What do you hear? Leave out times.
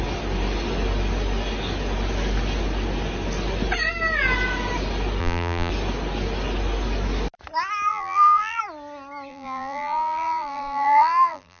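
Domestic cat calling.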